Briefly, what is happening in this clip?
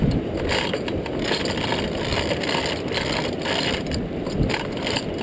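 Hand-chain hoist (chain block) being worked by pulling its hand chain.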